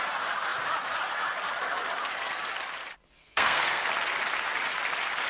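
Audience applause, a dense steady clatter of many hands. It cuts out abruptly for about half a second a little before three and a half seconds in, then starts again just as loud.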